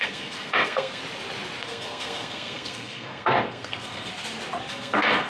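Wooden planks of narra wood knocking as they are set down and stacked on a pile of boards: a few sharp knocks, the loudest about two-thirds of the way through and another near the end.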